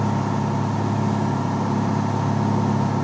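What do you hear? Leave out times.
Piper Lance's single piston engine and propeller droning steadily, heard from inside the aircraft during the landing approach.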